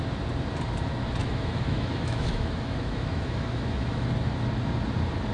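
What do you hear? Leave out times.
A steady low mechanical hum over a constant background hiss.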